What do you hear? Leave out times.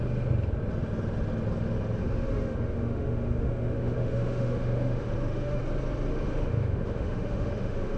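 Kawasaki Versys 650's parallel-twin engine running on the move, over steady low wind and road rumble.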